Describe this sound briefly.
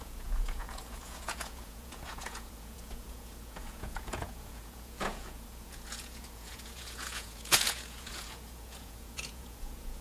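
Trading card packs and their box being handled and opened by hand: quiet, scattered rustles and crinkles of foil pack wrappers, with a few sharper tearing sounds.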